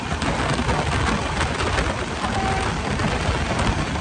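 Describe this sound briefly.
Running noise of the Samata Superfast Express coach under way: a steady rush of wheel-on-rail and wind noise.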